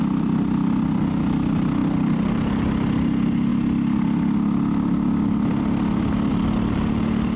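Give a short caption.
Briggs & Stratton LO206 single-cylinder four-stroke kart engine running under race load.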